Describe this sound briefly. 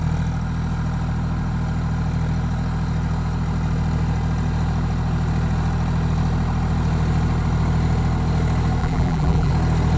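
Preet tractor's diesel engine running steadily as it pulls a mounted plough through the soil, growing gradually louder as the tractor comes closer.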